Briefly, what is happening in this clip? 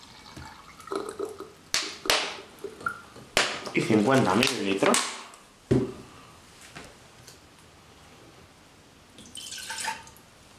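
Vinegar trickling and dripping from an upturned plastic bottle into a small glass beaker, with a faint wavering trickle tone and scattered sharp clicks.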